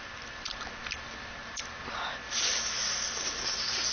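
Soft mouth sounds of eating a spicy chicken wing: a few short wet lip clicks, then a drawn-out sucking hiss at the mouth from about halfway through.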